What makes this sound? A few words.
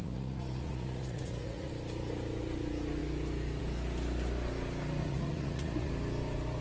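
rooster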